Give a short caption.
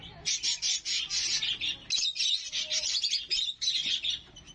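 Young rosy-faced lovebird giving rapid, rasping food-begging chirps while being hand-fed formula from a syringe.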